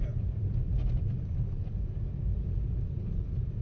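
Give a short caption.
Steady low rumble of a car driving at low speed, heard from inside its cabin: engine and tyre noise on a paved street.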